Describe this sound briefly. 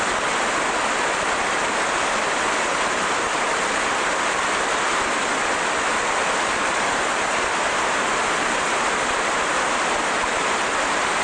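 Small waterfall on a mountain stream pouring over boulders into a pool: a steady rush of water.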